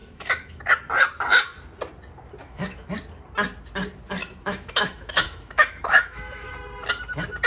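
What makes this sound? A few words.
night heron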